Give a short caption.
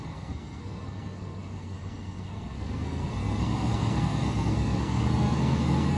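Old-body-style Chevrolet W/T 1500 pickup's engine running at low revs.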